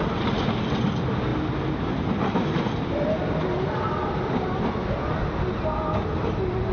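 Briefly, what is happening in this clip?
Vintage W-class tram rolling past on its tracks: a steady rumble of steel wheels on the rails, with street traffic around it.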